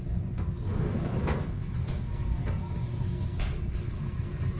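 Passenger train running along the track, heard from inside the carriage: a steady low rumble with occasional sharp clicks.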